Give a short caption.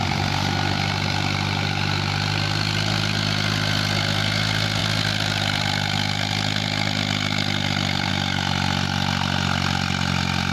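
Eicher 480 tractor's diesel engine running steadily under load while it drives a rotary tiller through wet paddy mud.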